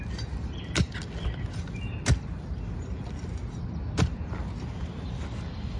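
A digging tool striking into the ground three times, sharp single blows about a second and a half to two seconds apart, as a planting hole is dug.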